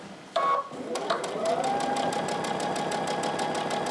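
Electric sewing machine starting about a second in: its motor whine rises briefly, then holds steady under a rapid, even ticking of the needle stitching a fabric hem.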